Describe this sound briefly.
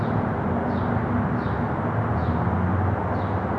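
Steady distant jet noise of a four-engine Airbus A340 on approach with its gear down: a wide rushing sound over a low hum.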